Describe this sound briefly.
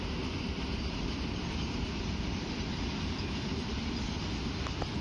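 Long double-rake freight train of open wagons rolling past, with a steady, even noise of steel wheels running over the rails.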